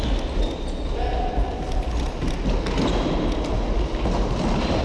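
Indoor futsal game in play: scattered thuds of the ball and feet on the court over a steady low rumble, with a couple of short squeaks.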